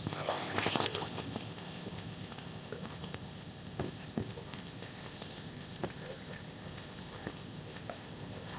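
Pond water sloshing and a few small splashes and clicks as a fishing net is worked and lifted in the shallows, over a steady low background hum.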